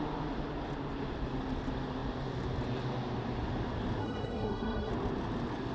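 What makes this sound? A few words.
siren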